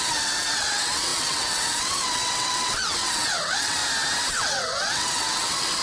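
FPV drone's motors and propellers whining steadily. About halfway through, the pitch dips sharply and climbs back twice as the throttle is cut and brought back.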